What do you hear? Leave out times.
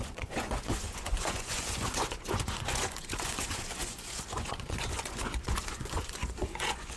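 Foil wrappers of trading-card packs crinkling and tearing as the packs are handled and ripped open by hand, a continuous run of crackles and rustles with frequent sharp snaps.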